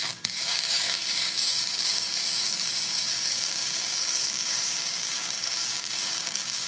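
Wire-feed welder arc on metal tubing: two short starts, then a steady hissing crackle for about seven seconds as a bead is run, stopping abruptly just before the end.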